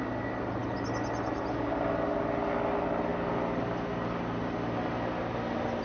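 Bell 412EP helicopter's twin-turbine engines and rotor running steadily as it flies off, with a fast, fine beat from the blades under an even drone.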